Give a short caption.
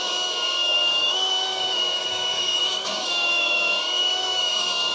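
Milwaukee 2886 M18 FUEL cordless flathead angle grinder running under load, its disc grinding a steel weld and spatter. It makes a steady high whine over a grinding hiss, and the pitch wavers slightly as the wheel is pressed into the metal.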